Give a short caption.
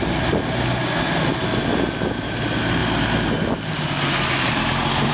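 Caterpillar 3406B inline-six diesel engine of a 1989 Freightliner FLD semi idling steadily.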